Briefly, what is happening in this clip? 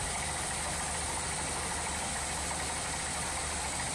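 Truck-mounted tube-well drilling rig running steadily as it drills into rock, a loud, continuous mechanical din.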